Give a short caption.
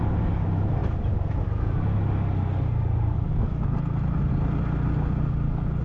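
Yamaha MT-15 motorcycle's single-cylinder engine running under way, with steady wind and road noise.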